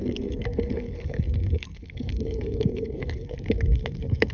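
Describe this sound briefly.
Underwater sound picked up by a submerged camera.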